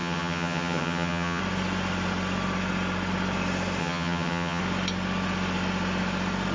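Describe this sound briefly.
Engine running steadily at an even speed.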